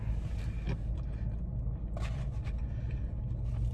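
A man chewing a mouthful of taco, with a brief appreciative "mm" at the start and a few faint mouth clicks, over a steady low hum inside a car.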